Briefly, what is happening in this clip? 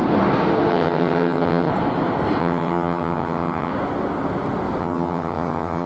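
Boeing 747-400 climbing out after takeoff, a low engine rumble with gusts of wind on the microphone.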